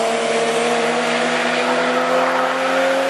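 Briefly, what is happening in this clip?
Cars passing a trackside spot, with engines running and tyre noise.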